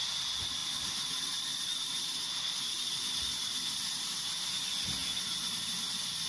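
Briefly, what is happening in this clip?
Large vertical band saw running, its blade giving a steady high-pitched squealing whine, with a few faint knocks of wood being handled on the saw table.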